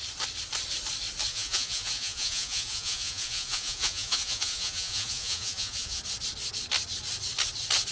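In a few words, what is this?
sandpaper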